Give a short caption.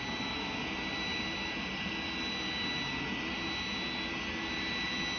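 iRobot Roomba 980 robot vacuum running on carpet.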